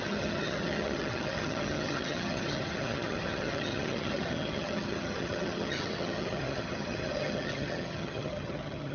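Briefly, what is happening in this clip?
Norfolk Southern intermodal freight train's flatcars carrying highway trailers rolling past.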